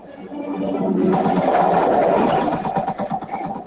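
Helicopter rotor chop, faint, swelling over the first two seconds and then fading again.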